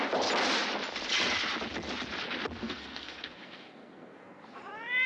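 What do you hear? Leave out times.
A wooden gallows collapsing: crashing, falling timber and a rumble in several surges that slowly die away.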